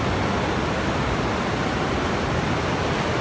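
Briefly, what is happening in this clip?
Ocean surf breaking on a beach: a steady, even rushing of waves and foam.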